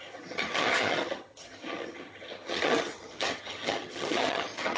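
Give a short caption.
Steel trap chain and a large steel split ring clinking and rattling as the ring is pried open and rotated onto the chain by hand, in short irregular bursts.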